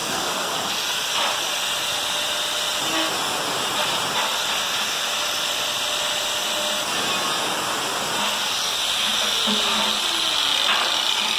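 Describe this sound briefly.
Electric angle grinder running steadily with its cutting disc biting into the thin perforated steel of a washing-machine spin drum.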